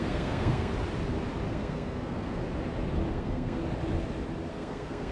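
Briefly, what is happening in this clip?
Rough ocean surf breaking and churning against a rocky cliff base: a steady wash of crashing water, with wind on the microphone.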